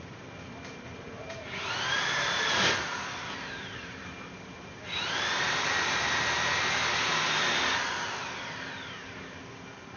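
A handheld electric power tool runs twice. Its motor whines up to speed for about a second and fades, then starts again suddenly, runs steadily for about three seconds, and winds down with falling pitch.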